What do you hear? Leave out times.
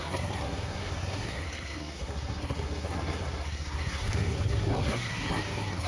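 Motorbike engine running steadily while riding over a rough dirt road, with road and wind noise.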